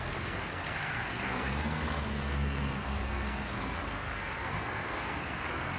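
Road traffic passing close by: a steady rush of tyres and engines, with a truck's engine hum swelling as it drives past in the middle.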